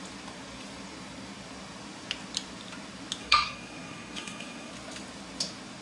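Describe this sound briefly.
Sharp clicks and pings, about nine, scattered over a steady low hum.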